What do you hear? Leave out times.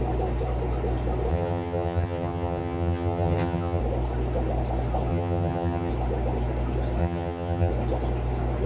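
Water pouring and trickling steadily over a low, constant hum.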